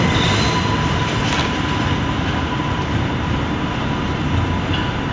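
New York City subway train running in a tunnel: a steady low rumble with a faint thin whine above it and a brief click right at the start.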